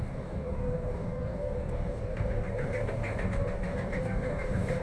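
Steady drone of a large ship's machinery while under way at sea: a low rumble with a constant hum. About two seconds in, a fast, even ticking joins it.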